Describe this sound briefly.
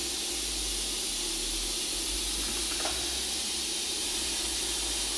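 Airbrush spraying silver paint onto a repaired alloy wheel rim: a steady hiss of compressed air, over a low steady hum.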